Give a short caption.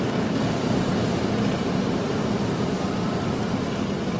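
Steady drone of a small single-engine propeller plane's engine and propeller mixed with airflow noise, heard from inside the cockpit.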